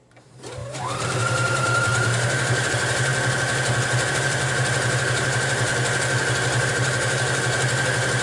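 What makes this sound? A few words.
sewing machine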